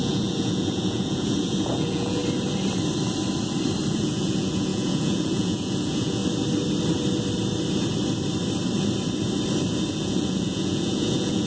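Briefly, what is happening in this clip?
Steady cabin noise of a Boeing 777-300ER on approach, heard from a window seat beside the engine: the GE90-115B turbofans running and air rushing past the fuselage as an even roar, with faint tones that drift slightly in pitch.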